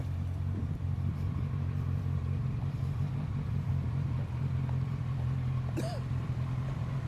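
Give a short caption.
2016 Kawasaki Z1000 inline-four with a BEET NASSERT Evolution aftermarket muffler, running at low revs as the bike rolls slowly up and stops; the steady low exhaust note grows louder as it nears.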